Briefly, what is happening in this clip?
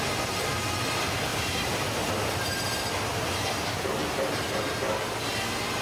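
Fish processing machine and plastic modular conveyor belt running steadily: a continuous mechanical clatter and hum, with faint high squeaks now and then.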